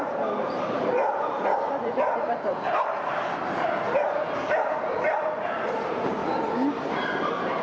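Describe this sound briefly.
Many dogs barking and yipping at a dog show, with short sharp barks scattered all through, over the steady chatter of a crowd in a large reverberant exhibition hall.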